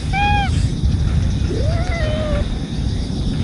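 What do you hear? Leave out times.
Domestic cat meowing.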